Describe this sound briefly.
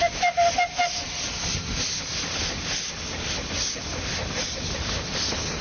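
15-inch gauge miniature steam locomotive letting off a loud, steady hiss of steam as it works.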